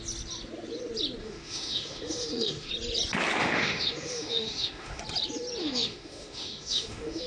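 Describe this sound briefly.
Domestic pigeons cooing over and over, with constant high chirping of other birds behind them.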